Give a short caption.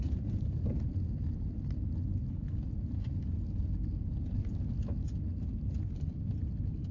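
A car driving, heard from inside the cabin.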